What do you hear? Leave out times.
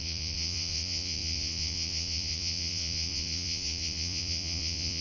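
Cicadas singing in a steady, unbroken high-pitched chorus, with a low rumble underneath.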